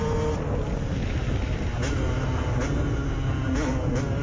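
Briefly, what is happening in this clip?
KTM 125 EXC two-stroke enduro engine ridden hard, heard from the rider's seat: the revs climb and fall back again and again as it accelerates and shifts.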